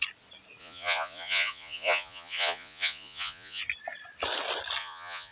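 Close-up chewing of sour fermented beef (ส้มเนื้อ): faint wet mouth smacks, about two or three a second, then a short rougher stretch of chewing noise near the end.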